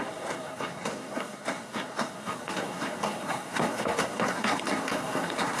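Footsteps crunching on gravel: a quick, irregular run of sharp crunches that becomes louder and denser about three and a half seconds in.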